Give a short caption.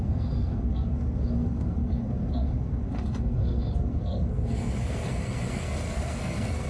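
Freight train running on the track, heard from the cab: a steady low rumble with a hum, and short high chirps recurring in small groups.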